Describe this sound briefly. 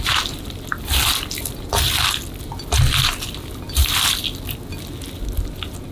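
A gloved hand tossing sauce-coated shredded vegetables and sea snails in a glass bowl.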